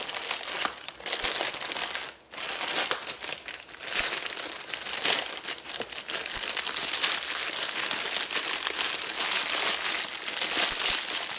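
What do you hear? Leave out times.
Grey plastic poly mailer bag crinkling and rustling as hands rub, squeeze and tug at it to open it, close to the microphone. The crinkling is nearly continuous, with a few short breaks.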